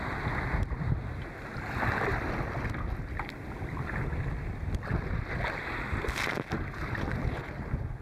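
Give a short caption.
Strong head wind buffeting the microphone over waves slapping and sloshing against a kayak in rough, choppy water.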